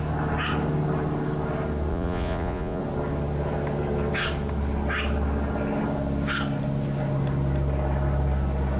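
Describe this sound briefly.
Dogs barking.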